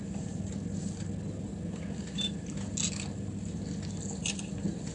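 Steady low mechanical hum of an expedition cruise ship's engines, with a few faint clicks about two and a half and four seconds in.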